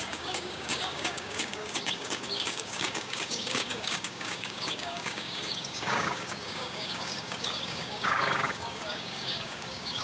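Horse hoofbeats: a run of sharp, uneven knocks over the first four seconds. Two short calls follow, about six and eight seconds in, the second the loudest.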